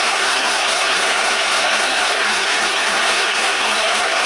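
Small electric blender running steadily at full speed, grinding chilli, shallot, candlenut and ginger with a little water into a wet spice paste.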